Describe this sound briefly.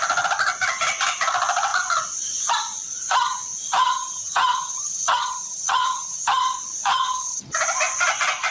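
White-breasted waterhen calls on a lure recording.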